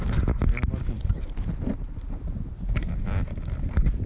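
Wind buffeting the microphone in a steady low rumble, with scattered crackles and knocks of footsteps and rustling on dry forest ground.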